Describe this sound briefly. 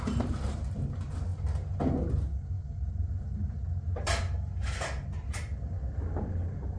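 Kitchen clatter: a series of separate knocks and clinks, like cupboard doors and dishes being handled, over a steady low hum.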